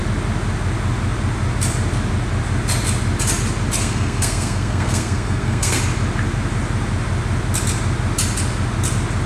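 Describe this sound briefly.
Ratchet tie-down straps clicking in short quick runs as the car is strapped down on a chassis dyno, over a steady low rumble.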